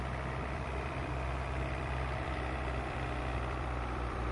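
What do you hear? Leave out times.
Belarus 820 tractor's four-cylinder diesel running steadily under load while pulling a plough through the field.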